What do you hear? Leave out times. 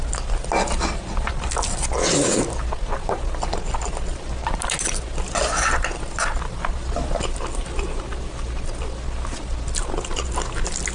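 Close-miked eating of spicy cold noodles: slurping, biting and wet chewing, in a string of short mouth sounds.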